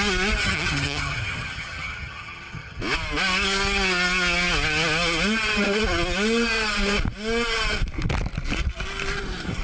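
Motocross bike engines heard from a helmet camera, the engine note rising and falling with the throttle and gear changes. Near the end the engine note breaks off and a few sharp knocks follow as the rider crashes.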